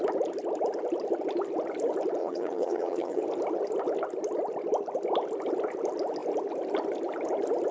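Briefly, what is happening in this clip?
Fish tank water bubbling steadily: a dense, unbroken stream of small bubbles popping.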